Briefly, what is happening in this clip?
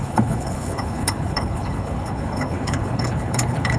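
Spanner being worked on a gearbox bell-housing bolt.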